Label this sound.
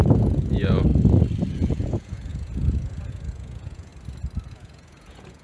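bicycle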